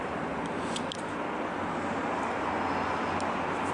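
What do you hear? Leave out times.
Steady outdoor city background noise, a continuous rushing rumble like distant road traffic, with a few faint short clicks.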